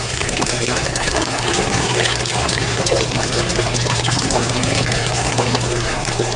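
Thin stream of water running from a wall-mounted mixer tap into a sink, a steady splashing trickle with small irregular drips, over a low steady hum.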